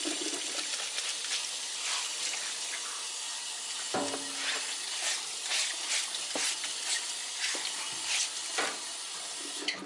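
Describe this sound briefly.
Kitchen tap running, water splashing onto a fish and cutting board as it is rinsed and rubbed by hand, with a few knocks as the fish is handled.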